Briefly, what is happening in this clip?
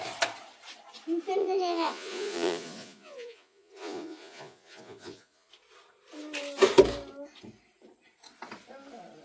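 Voices talking at intervals, with a handful of short knocks and clatters in between.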